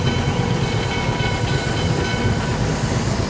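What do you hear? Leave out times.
Pennsylvania Railroad 643's steam train running on the rails.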